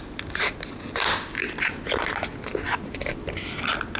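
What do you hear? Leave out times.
Washi tape and its paper packaging handled close up, with crinkly clicks and crunches.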